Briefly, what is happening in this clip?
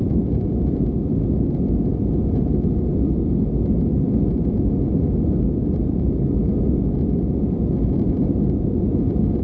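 Steady cabin noise inside an Airbus A320-232 climbing after takeoff: a dense low roar from its IAE V2500 turbofan engines and the airflow over the fuselage, with a faint steady hum above it.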